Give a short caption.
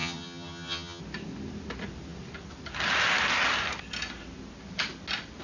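HO scale model well cars being handled and set on the track: small plastic clicks and several short bursts of rushing noise.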